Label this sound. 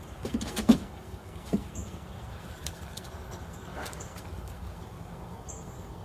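room tone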